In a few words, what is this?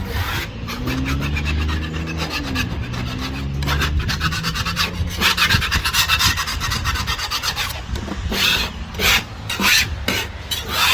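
scraper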